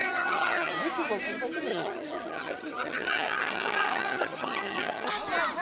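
Several people talking and calling out at once, their voices overlapping into chatter with no one speaker standing out.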